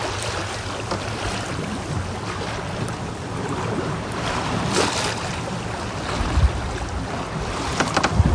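Water washing against the hull of a small sailboat under way, with wind gusting on the microphone, strongest near the end. A few short crackles come about four and a half seconds in and again near the end.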